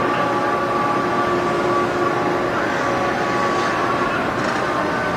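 Steady drone of ship machinery on the river: several steady humming tones over a constant hiss, with no clear start or stop.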